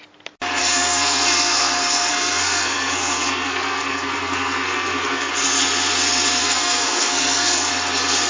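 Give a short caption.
Wood lathe running while sandpaper is held against the spinning plum-wood blank, a steady motor hum under loud sanding noise, knocking down grain raised by wetting.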